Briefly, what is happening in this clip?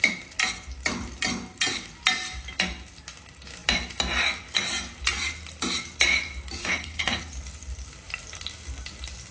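Chopped garlic sizzling in oil in a stainless steel pot, stirred with kitchen tongs that tap and scrape against the pot in several runs of quick clicks.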